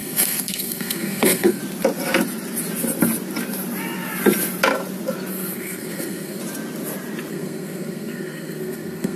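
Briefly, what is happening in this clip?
Light clicks and scrapes of hands and a marker pen working against the metal window-regulator rail inside a car door, over a steady low hum.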